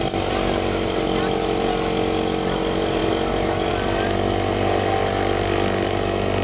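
Small Yamaha outboard motor on a bumper boat running steadily at an even speed, heard close to its cowling.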